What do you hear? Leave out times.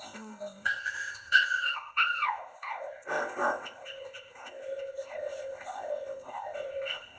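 German shepherd whining and whimpering through the kennel bars.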